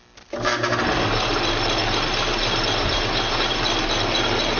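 Atlas metal lathe switched on about half a second in, then running steadily with its chuck spinning.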